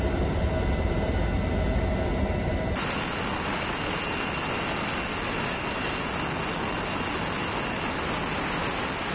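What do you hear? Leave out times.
Steady low rumble with a few steady tones.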